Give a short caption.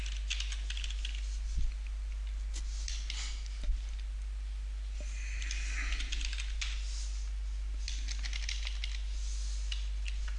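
Computer keyboard typing in short runs of keystrokes.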